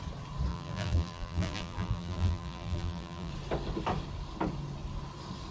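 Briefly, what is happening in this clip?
Water boiling in a metal stockpot on a gas burner with glutinous rice balls cooking in it: a steady hiss of bubbling water.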